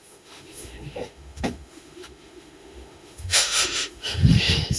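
Handling noises: faint knocks and rustling, with two louder bursts of rustling and a soft bump in the second half.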